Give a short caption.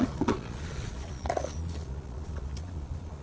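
Yellow Labrador retriever crunching dry dog food off the snow: scattered small crunches and clicks.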